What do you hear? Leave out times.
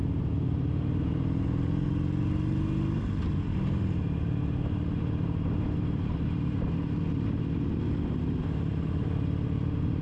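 A procession of motorcycles riding past, their engines running and revving.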